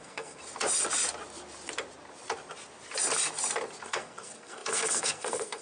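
Ural motorcycle's flat-twin engine being kick-started: three kicks about two seconds apart, each a short mechanical clatter of the kick-start gear as the engine turns over. It does not fire.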